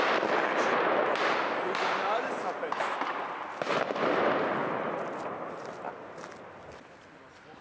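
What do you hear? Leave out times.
Large firecrackers set off in a street.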